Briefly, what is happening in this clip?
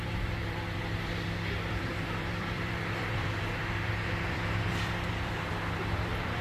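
A motor vehicle's engine running steadily: a continuous low hum with a few faint steady tones above it.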